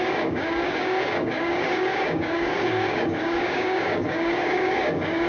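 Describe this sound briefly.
Electric starter cranking the Deutz F1L514's single-cylinder air-cooled diesel engine. The starter's whine climbs in pitch.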